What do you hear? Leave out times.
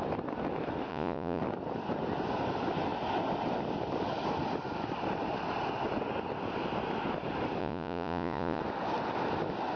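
Loud, steady rush of wind on the microphone mixed with the wash of breaking ocean surf.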